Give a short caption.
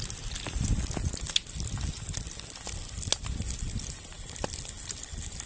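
Breaded trout frying in hot oil in a pan over a fire.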